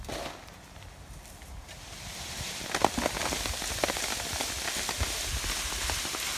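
A mulberry tree being shaken: leaves rustling and ripe berries pattering down onto a tarp. The dense crackling patter builds up about two seconds in.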